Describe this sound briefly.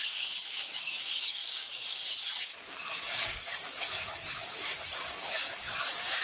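Belt grinder's abrasive belt grinding a forged steel blade blank, a steady high hiss.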